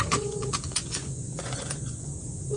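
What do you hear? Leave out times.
Mobile phone being tapped to place a call, with several sharp clicks.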